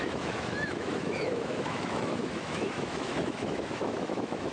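Ocean surf washing and breaking in the shallows, with wind buffeting the microphone.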